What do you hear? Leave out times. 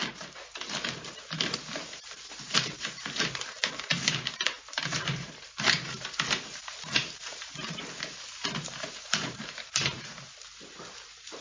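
Chimney brush scraping up inside a flue, with twigs, grit and small stones rattling down into the fireplace: a dense run of irregular clicks, scrapes and small knocks.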